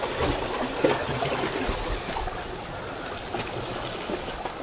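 Sea water lapping and sloshing as a steady noise, with a few low thumps about two seconds in.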